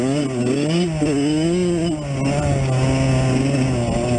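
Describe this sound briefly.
Suzuki RM85 two-stroke 85cc dirt bike engine being ridden, its note rising and falling repeatedly as the throttle opens and closes, with steadier spells in between.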